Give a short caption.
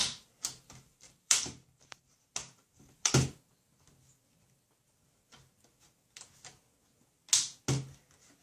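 HP Pavilion 17-e049wm laptop's plastic screen bezel being pressed into place by hand, its clips snapping in with a run of sharp, irregular clicks and snaps.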